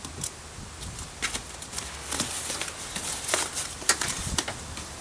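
Scattered clicks and rustles of wiring-harness clips and plastic being worked loose from the Ford Explorer's inner door frame by hand, over a steady low rumble.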